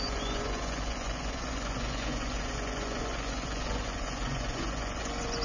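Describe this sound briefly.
Truck-mounted aerial work platform (skylift) running steadily with its engine driving the boom's hydraulics, a loud, even rumble.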